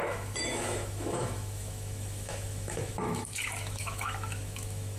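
Glass and kitchenware clinking and knocking on a countertop, several sharp knocks in the first few seconds, with a short bit of liquid sound in the middle, over a steady low hum.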